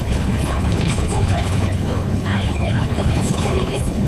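Hyundai BlueCity low-floor city bus heard from inside the cabin while driving, with a steady low engine and road rumble. Faint voices sit over it.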